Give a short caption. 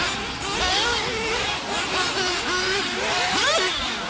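Several race car engines revving up and down at once as a pack of cars laps, their pitches rising and falling over one another.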